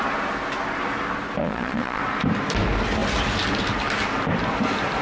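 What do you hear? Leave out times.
Fireworks shells bursting: a string of sharp bangs and thuds, about seven in all.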